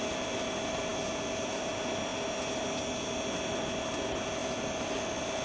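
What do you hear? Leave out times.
DIEX CGB20 automatic core drill grinding machine running with a steady, high whine.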